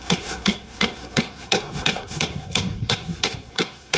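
Repeated sharp strikes of a tool on wood, at a quick even pace of about three blows a second.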